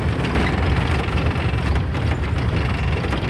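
A vehicle driving along a bumpy dirt track, its engine and tyre rumble heard from inside the cabin.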